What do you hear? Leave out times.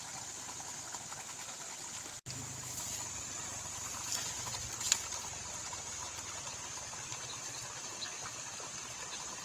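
Water trickling and flowing steadily along a shallow muddy rice-paddy ditch.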